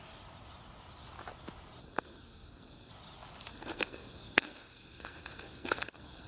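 A pitched baseball hitting the catcher's mitt with one sharp pop a little past halfway, among softer scuffs and taps of footsteps on the dirt mound.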